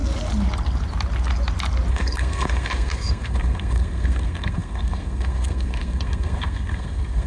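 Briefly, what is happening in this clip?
Dog eating a mix of canned wet food and dry kibble from a plastic bowl: irregular crunching and clicking of chewing.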